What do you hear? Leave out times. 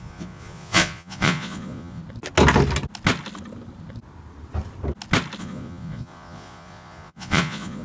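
A partly filled plastic water bottle being thrown and flipped, striking a wooden fence and concrete paving.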